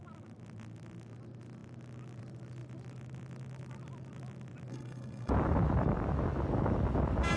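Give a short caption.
A vehicle driving on a mountain road.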